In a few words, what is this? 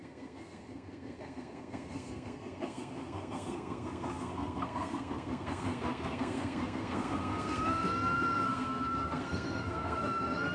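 steam train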